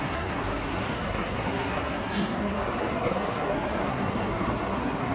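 Fire trucks' diesel engines running over steady street noise, with one short hiss of air brakes about two and a half seconds in.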